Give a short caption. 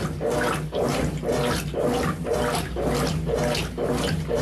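Brastemp BWT12 12 kg top-loading washing machine agitating a load in soapy water.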